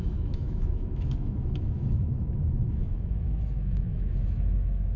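Car driving along a road: a steady low rumble of tyres and engine, with a few faint ticks.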